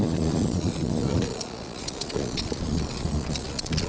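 Short hissing bursts from an aerosol spray-paint can over a low, uneven background rumble.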